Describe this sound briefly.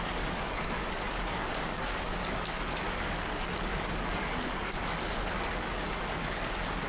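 Steady rain falling: an even hiss dotted with many small, sharp drop hits.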